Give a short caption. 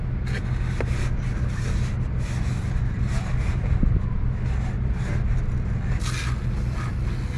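A cloth rubbing and scrubbing the sheet-metal housing of a rooftop RV air conditioner in quick repeated strokes, in two spells with a pause between, over a steady low hum.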